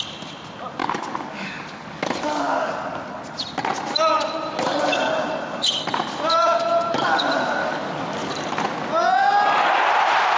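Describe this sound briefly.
Tennis rally on a hard court: the ball is struck and bounces again and again, making a long run of sharp pops, with shoes squeaking on the court.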